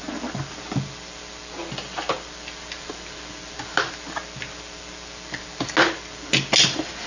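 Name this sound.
cardboard box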